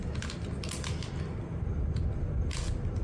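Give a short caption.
Plastic clicking of a Monster Go magnetic Pyraminx being turned by hand in quick, irregular twists.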